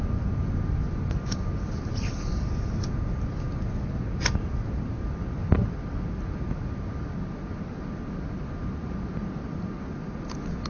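Steady low rumble with a faint, thin, steady whine above it, broken by a few sharp clicks, the clearest about three and a half and five and a half seconds in.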